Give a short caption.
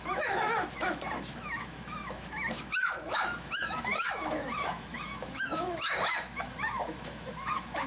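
A litter of three-week-old Doberman puppies calling constantly as they play-fight, many short high yips and whines one after another, with scattered clicks and knocks.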